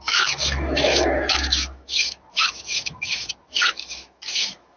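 A thin steel pointing trowel scraping lime mortar off a hawk and packing it into brick joints: a quick series of about ten short scraping strokes, roughly two a second.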